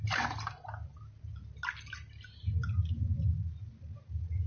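Hpnotiq liqueur poured from its bottle into a stainless-steel jigger, with a few sharp clinks of glass and metal.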